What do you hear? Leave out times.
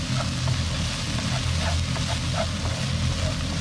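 Minced pork with shiitake mushrooms and onion sizzling as it is dry-fried in a nonstick wok. Frequent light, irregular scrapes and taps of wooden utensils stir it, over a steady low hum.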